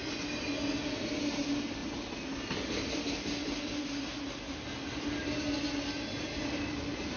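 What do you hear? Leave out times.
A string of autorack freight cars rolling past at speed: a steady rumble and rattle of steel wheels on rail, with a continuous drone.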